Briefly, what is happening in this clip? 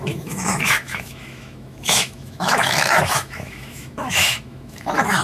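Pug play-growling and grunting in short, irregular bursts while it wrestles on its back and mouths at a hand.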